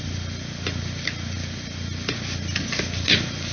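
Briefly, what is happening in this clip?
Tarot cards being drawn from a fanned-out deck and laid down on a cloth-covered table: faint scattered slides and taps.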